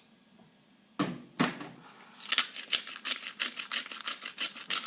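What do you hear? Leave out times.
Salt and pepper mills being twisted over the bowl.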